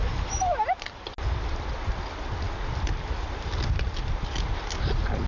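A short, high animal call that falls and then rises in pitch about a second in, with a fainter call near the end, over a steady low rumble and small clicks.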